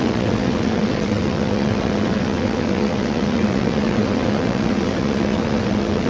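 Steady mechanical hum with an even hiss that does not change.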